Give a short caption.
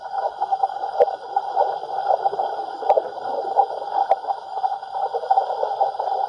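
Muffled underwater noise with constant crackling and occasional sharp ticks, picked up by a camera submerged in a swimming pool inside a waterproof dive housing. It likely includes bubbles from a scuba diver's regulator.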